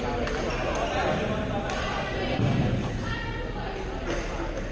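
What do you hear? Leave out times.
Badminton rackets striking a shuttlecock in a large reverberant sports hall: sharp pops several times over, some from neighbouring courts, over a steady background of voices. A heavier low thump.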